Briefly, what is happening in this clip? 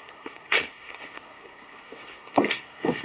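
Logs and branches knocking together as they are set down on a pile of wood in a canoe.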